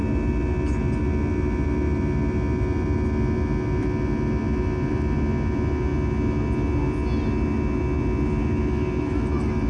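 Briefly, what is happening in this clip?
Airbus A321-211's CFM56-5B turbofan at climb thrust, heard inside the cabin over the wing: a steady rumbling drone with a stack of steady buzzing tones from the fan.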